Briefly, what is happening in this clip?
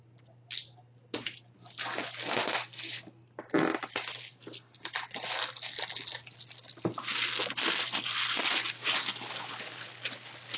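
Hands sliding, rubbing and tapping on cardboard boxes, making irregular scrapes, crinkles and sharp knocks over a steady low electrical hum.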